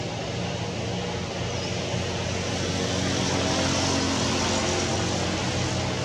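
Steady drone of a distant engine, growing louder around the middle and easing off again, over a constant hiss.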